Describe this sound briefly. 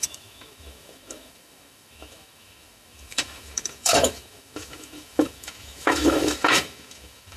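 Handling noises from cylindrical lithium-ion cells and their wires: scattered clicks, taps and short rustles as the cells knock against each other and the wooden workbench, about eight in all.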